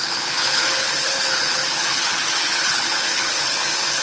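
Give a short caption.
Angle grinder grinding steel, its whine wavering in pitch as the disc is pressed into the work, over the steady rush of a TEKA Filtoo fume extraction unit sucking air and sparks through its arm.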